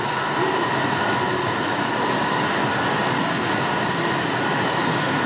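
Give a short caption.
Coupled E3 series Komachi and E5 series Hayate Shinkansen train passing without stopping.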